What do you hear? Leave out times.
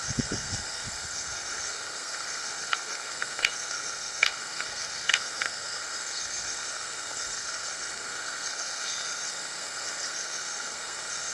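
Insects chirping in a high, steady, evenly repeating pulse.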